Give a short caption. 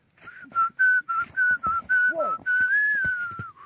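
Loud whistling: a quick run of short notes on one pitch.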